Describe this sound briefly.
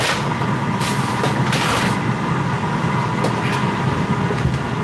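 A GoWISE basket air fryer hums steadily as it preheats, while ceramic plates and takeout boxes are set down on a glass-top stove in scattered knocks and clatters.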